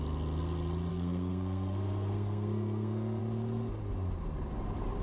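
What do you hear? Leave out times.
Engine of a classic Triumph sports car, heard from inside the cabin while driving.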